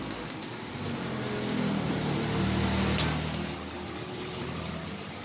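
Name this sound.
motor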